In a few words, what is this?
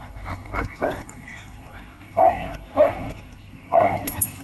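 dog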